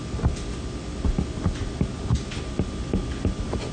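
Stylus tapping and stroking on a tablet's glass screen as lines are drawn: irregular light taps, about two or three a second, over a faint steady hum.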